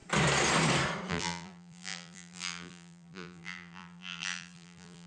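A breaker bar and socket being fetched and handled: a loud rattling scrape of tools about half a second in, then scattered light metal clicks and clinks as the socket and breaker bar are fitted onto the crankshaft bolt of a small-block Chevy engine.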